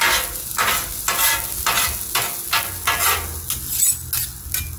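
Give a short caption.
Metal spatulas scraping and clacking on the steel top of a Blackstone griddle as shredded hash browns sizzle in oil, a long string of short scrapes.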